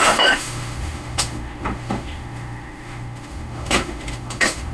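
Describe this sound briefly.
Scattered clinks and knocks of a ceramic plate on a tiled floor as cats and a dog eat from it.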